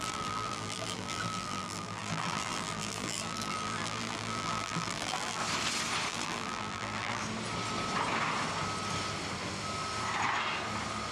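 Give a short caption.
Hydraulic excavator running steadily as it tears down a brick building.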